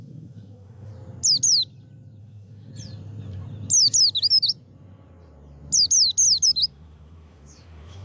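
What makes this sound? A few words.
white-eye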